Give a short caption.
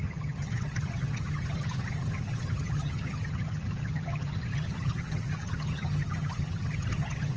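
Shallow stream water running steadily over rocks, an even rushing sound.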